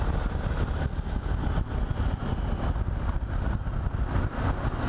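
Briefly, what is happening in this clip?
A Yamaha XTZ 250 Ténéré's single-cylinder engine under way, heard through heavy wind rumble on a helmet-mounted microphone.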